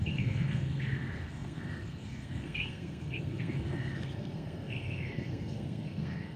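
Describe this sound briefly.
Many birds chirping and calling over a low steady background hum.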